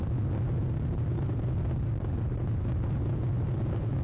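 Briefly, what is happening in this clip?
A loud, steady low rumble from wind on the outdoor webcam's microphone, with no separate sounds standing out.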